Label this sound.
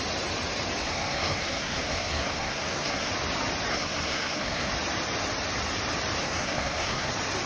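waterfall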